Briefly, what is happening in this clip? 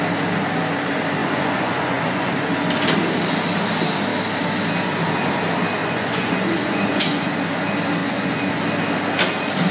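Olive mill machinery running with a steady hum as the hydraulic arm spreads ground olive paste onto the stack of round press mats, with a few sharp knocks and clanks here and there.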